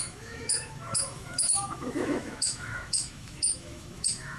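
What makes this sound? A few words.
chirping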